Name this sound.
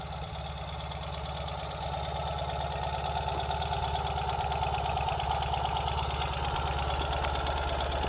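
motorcycle engine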